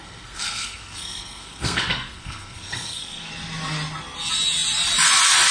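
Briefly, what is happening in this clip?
Screwdriver turning screws in a key cutting machine's sheet-metal frame: scattered clicks and metal scrapes.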